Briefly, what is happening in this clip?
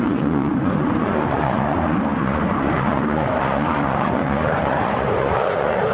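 Eurofighter Typhoon's twin EJ200 turbofans in afterburner, a loud continuous jet roar.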